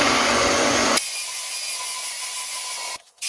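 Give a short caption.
Electric belt sander running and sanding a raintree wood slab: a steady motor whine with the rasp of the abrasive belt on the wood.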